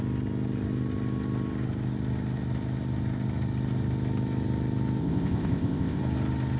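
Brushless electric motor and propeller of a 3D-printed Big Bobber RC plane running at low throttle as it taxis. It gives a steady hum with a thin high whine above it, growing slightly louder near the end.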